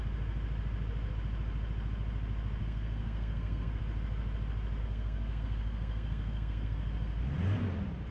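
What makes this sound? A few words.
car exhaust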